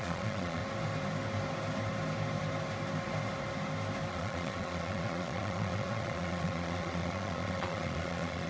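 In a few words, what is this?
tap water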